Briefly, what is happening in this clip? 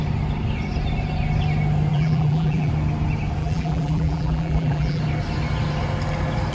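A car running at low speed as it backs out and moves off along the street, heard as a steady low hum, with birds chirping.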